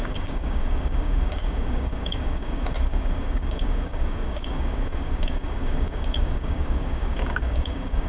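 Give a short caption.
Computer mouse buttons clicking: about fifteen short, sharp clicks at irregular intervals, some in quick pairs, over a faint low hum.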